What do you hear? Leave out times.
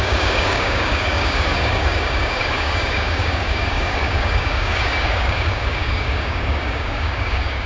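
Airbus A319's twin jet engines spooling up for takeoff.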